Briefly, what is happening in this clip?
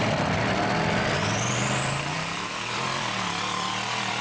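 Lifted mud-bogging truck engine revving hard, its pitch climbing and falling.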